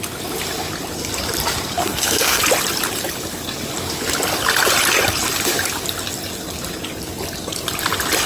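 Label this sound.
sea waves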